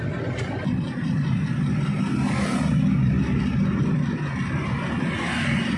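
Flatbed truck driving on a city road, heard from inside the cab: a steady low engine rumble mixed with road noise.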